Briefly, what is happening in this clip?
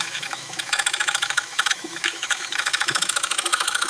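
Scissors cutting through fabric: rapid runs of crisp snips with brief pauses between them.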